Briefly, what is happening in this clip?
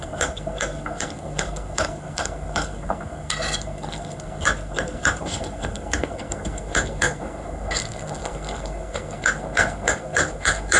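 A utensil tapping sharply and irregularly against a plate or board as roasted eggplant flesh is chopped and mashed fine, with a faster run of taps in the later part and a few brief scraping sounds.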